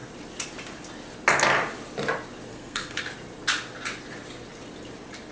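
A few light clicks and taps of small objects being handled, with one short clattering rustle about one and a half seconds in, the loudest sound.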